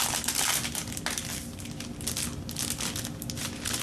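Plastic bag packaging around a set of planner pads crinkling as it is pulled open. The crinkling is densest in the first second, then comes in scattered short rustles.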